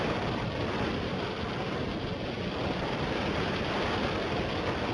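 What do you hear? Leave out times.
Wind buffeting the microphone of a small camera carried aloft on a kite.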